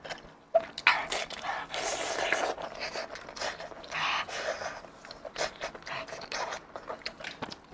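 Close-miked eating sounds: wet chewing, sucking and picking at meat pulled off braised sheep's-head bones, with many short sharp mouth clicks.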